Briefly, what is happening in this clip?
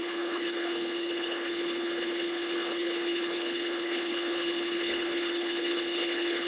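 Small bench milling machine's motor and spindle running steadily at high speed, a tiny end mill cutting lengthwise along a model rail profile as the table is cranked.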